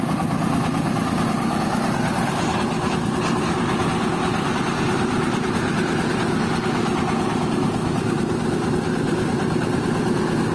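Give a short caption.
Diesel engine of a mobile rice mill running steadily, driving the milling machinery as it mills rice.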